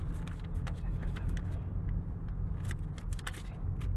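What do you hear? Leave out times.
Close-up handling of paper: rustling and many small clicks and scrapes.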